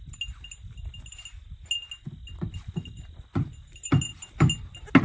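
Goat kid being walked on a leash over rocky ground: short crunching steps on gravel, several louder ones in the second half, over a low rumble. A small bell tinkles lightly and irregularly throughout.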